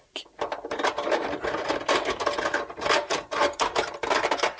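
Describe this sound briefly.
Dense run of small scratchy clicks and rubbing as a chrome kitchen mixer tap and its threaded fixing are handled and turned against a stainless steel sink.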